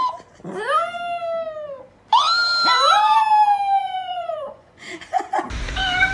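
Chihuahua howling: three long, high howls, each sliding down in pitch, with short pauses between them. A few short clicks follow near the end.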